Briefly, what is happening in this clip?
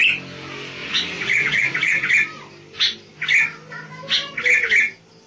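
Sooty-headed bulbul (kutilang) calling vigorously: short, loud, harsh chattering notes repeated over and over in quick bursts.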